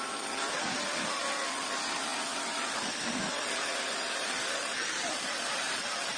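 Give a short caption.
Angle grinder grinding stainless-steel pipe: a steady, loud, hissing grind with a faint high whine over it.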